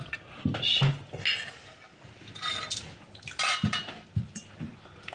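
Cutlery clinking and scraping on plates and glassware at a table meal: a string of separate light clinks, the loudest about three and a half seconds in.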